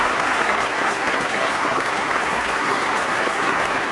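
A packed room of people applauding steadily after a speaker finishes.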